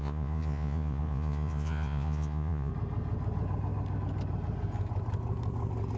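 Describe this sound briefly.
A 1966 Corvette's 427 big-block V8 running through its side exhaust pipes while the car drives, the engine note rising and falling.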